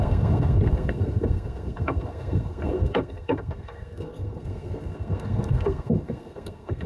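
Wind rumbling on the microphone over the noise of a fishing boat at sea, with scattered sharp knocks, the loudest about three and six seconds in.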